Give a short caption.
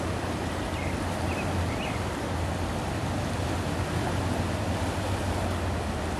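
A train rumbles past with steady tones over the rush of a river in spring flood.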